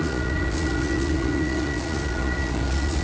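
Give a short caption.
Ribbon blender powder mixer running with its trough empty: the electric motor and belt-driven ribbon agitator give a steady mechanical hum with scattered light clicks.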